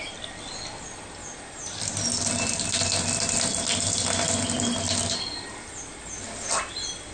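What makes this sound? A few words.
water tap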